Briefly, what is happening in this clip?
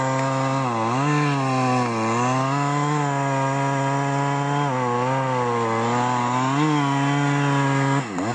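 Husqvarna chainsaw running at full throttle while cutting into a beech trunk, its engine note dipping again and again as the chain bites into the wood.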